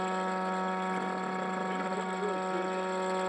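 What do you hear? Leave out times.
Homemade miniature supercharged siren running: an electric motor belt-drives a pond-aerator air pump that blows air through a PVC chopper and stator, giving one steady loud tone with many overtones.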